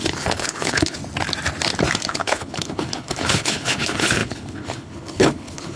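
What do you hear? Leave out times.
A paper McDonald's Pokémon card pack being torn open and crinkled by hand: a dense, irregular run of crackling and tearing.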